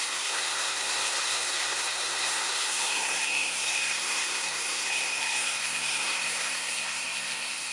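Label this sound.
bench grinder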